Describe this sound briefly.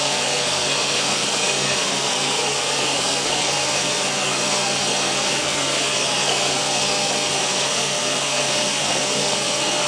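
Biesse Rover 322 CNC router running with a steady, even high hiss and faint steady hum tones beneath it, without change or pause.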